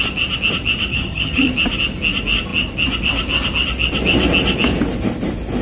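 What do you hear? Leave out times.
An animal call.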